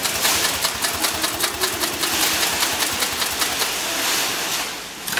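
Heavy-duty long-arm zigzag sailmaker's sewing machine (9366HM) running and stitching through layered sailcloth and webbing, a fast even clatter of needle strokes. It stops near the end with a single click.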